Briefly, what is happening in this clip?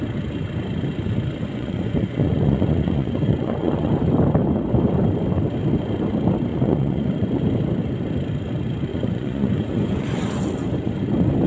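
Wind rushing and buffeting over the microphone of a moving vehicle, a rough, uneven rumble with an engine running underneath.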